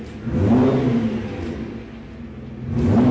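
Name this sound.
car engine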